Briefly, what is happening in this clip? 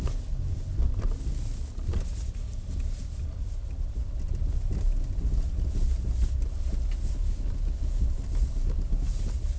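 Car driving, heard from inside the cabin: a steady low rumble of engine and road noise, with a few sharp knocks.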